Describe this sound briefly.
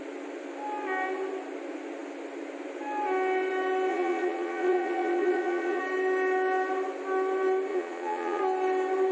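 Train horn sounding as a train approaches.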